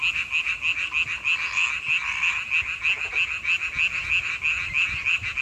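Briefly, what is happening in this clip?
A dense chorus of many frogs calling at once: a continuous mass of rapid, overlapping croaks.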